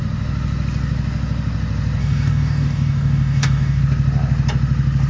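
Harley-Davidson Road Glide's V-twin engine idling with an even pulsing beat, a little stronger from about one and a half seconds in. Two brief clicks about a second apart in the middle.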